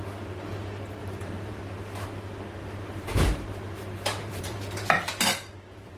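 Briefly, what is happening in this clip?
Kitchen knife slicing a red onion on a wooden chopping board: a run of quick, uneven knife taps on the board.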